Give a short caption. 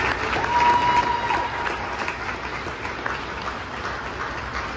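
Crowd in the bleachers applauding.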